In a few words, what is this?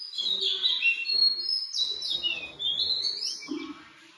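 bird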